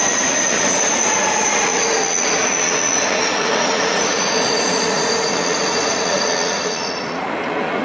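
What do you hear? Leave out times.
SBB RABe 503 tilting electric train running into the station and slowing, its electric drive whine falling steadily in pitch over rail rumble, with high wheel squeal. The sound fades as the train draws away.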